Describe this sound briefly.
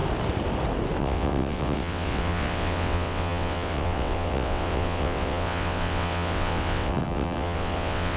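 Freefall wind rushing over a skydiver's camera microphone.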